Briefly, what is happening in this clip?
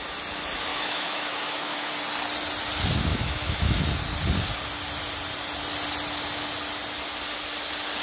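Electric hand mixer running steadily, its twin beaters whisking thin cake batter, with a high motor whine and a low hum. Low rumbles come and go several times as the beaters move through the batter.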